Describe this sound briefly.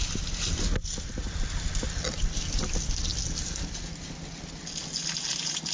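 A jet of water spraying and splattering onto engine pulleys, the drive belt and metal pipes in a car's engine bay, rinsing off dish-detergent foam. It makes a steady hiss that swells and fades as the stream moves, with a few sharp ticks.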